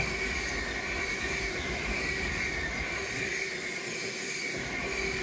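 A train running past on the line, a steady rumble with a high whine held throughout and no horn.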